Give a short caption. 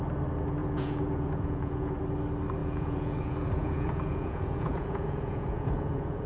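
Inside a moving city bus: the bus engine's steady hum over tyre and road noise.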